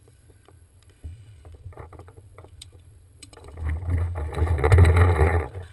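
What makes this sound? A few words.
handling noise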